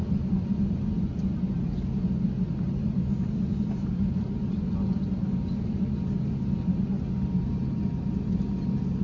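Airliner cabin noise as the plane rolls on the runway for takeoff: a steady low rumble from the jet engines and the wheels on the runway.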